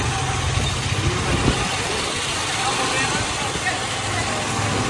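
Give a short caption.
Motorcycle engine running steadily at low speed, with brief voices now and then.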